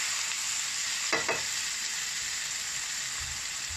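Onions, tomatoes and green chillies frying in oil in a stone-coated wok, a steady sizzle, with two quick clinks about one and a half seconds in.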